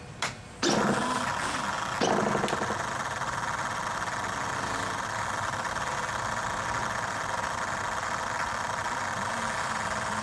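A sharp click, then a small model engine catches just under a second in and surges again a little over two seconds in. It then settles into a steady idle.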